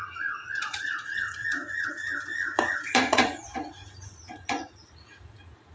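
A warbling tone in quick repeated rising sweeps, about four a second, for some three seconds, then a few sharp knocks of a steel spoon against an aluminium kadai while stirring.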